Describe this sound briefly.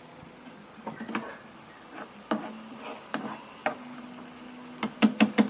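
A utensil clinking and knocking against a frying pan while stirring a panful of river shrimp: scattered irregular clicks.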